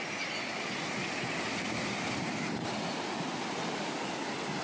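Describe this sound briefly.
Surf washing up a sandy beach.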